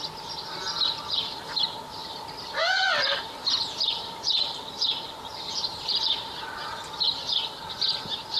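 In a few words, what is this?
bird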